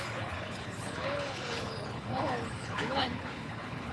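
Background crowd chatter: indistinct voices of several people over a steady low rumble, with a couple of louder drawn-out voice sounds in the middle.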